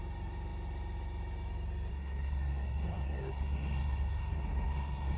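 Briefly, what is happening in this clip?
A vehicle engine idling steadily, with a constant low hum and a faint steady whine above it.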